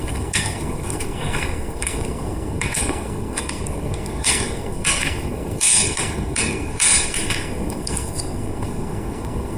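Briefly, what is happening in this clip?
Irregular sharp clicks and taps from handling a plastic switched power socket and a tester screwdriver pushed into its pin holes.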